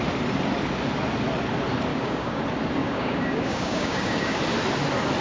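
Steady city street traffic noise: cars and other vehicles running along a busy downtown road, an even rumbling hum with no distinct events.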